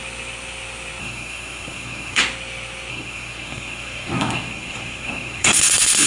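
Electric spark igniter of an Esmaltec Ágata gas stove. A single click comes about two and a half seconds in, then a rapid run of loud clicks near the end, while the oven burner fails to light.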